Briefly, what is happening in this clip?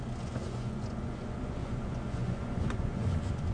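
A moving vehicle's steady low engine hum and road noise, growing gradually louder, with a couple of faint clicks.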